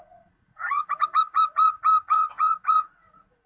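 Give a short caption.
Female zebra dove (perkutut) calling to attract males.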